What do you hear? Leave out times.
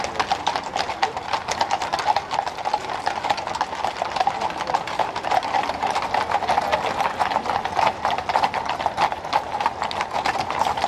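A column of many shod horses walking on a paved street, their hooves clip-clopping in a dense, continuous run of overlapping hoofbeats.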